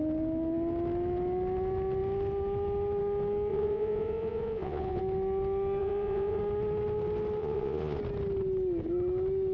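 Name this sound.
motorcycle engine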